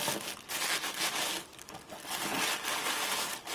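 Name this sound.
tissue paper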